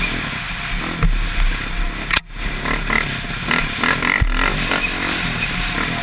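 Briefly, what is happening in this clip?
Dirt bike engine heard from the rider's helmet, revving up and dropping off in rapid surges under hard riding.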